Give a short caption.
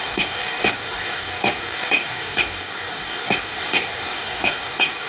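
A hammer striking metal.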